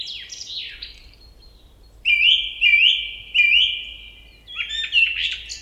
Sound effects > Animals
Beautiful birdsong 3
ambience, background, birds, birdsong, calm, environmental, European-forest, field-recording, forest, natural, nature, outdoor, peaceful, Poland, rural, singing, soundscape